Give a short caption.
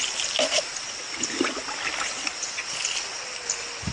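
Water scooped by hand from a plastic bucket and splashed onto bare soil, in scattered splashes and knocks.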